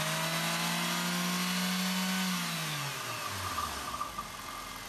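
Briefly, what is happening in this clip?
Nissan QR20DE 2.0-litre inline-four engine revved to about 5000 rpm with no load.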